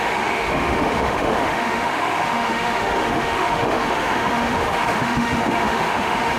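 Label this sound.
passenger train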